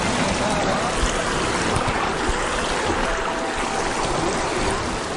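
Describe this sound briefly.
Mountain stream rushing over rocks, a steady loud wash of water.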